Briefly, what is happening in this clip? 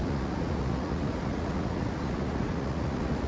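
River rapids rushing steadily, a constant noise of water with no let-up.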